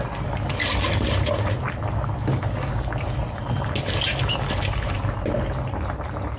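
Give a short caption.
Vegetable curry cooking in a frying pan: wet bubbling and sloshing with scattered knocks.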